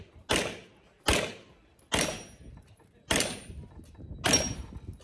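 Pistol shots fired one at a time, five of them about a second apart, each trailing off in a short echo.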